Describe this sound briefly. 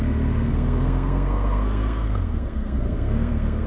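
Motorcycle engine on the move, its pitch rising slowly as it pulls.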